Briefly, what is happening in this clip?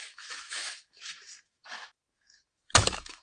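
Hatchet splitting small sticks of kindling: a series of separate sharp cracks and knocks as the blade strikes and splits the wood, a couple of them with a brief ringing clatter.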